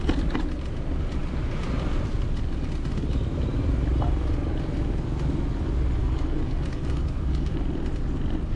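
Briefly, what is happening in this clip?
Steady rumble of wind and road noise on an action camera's microphone while riding a bicycle.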